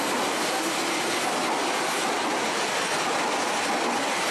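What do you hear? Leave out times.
Berlin U-Bahn train pulling out of an underground station and running out along the platform: a loud, steady noise of wheels and motors.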